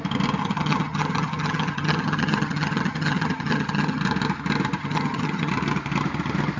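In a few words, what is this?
motorcycle engine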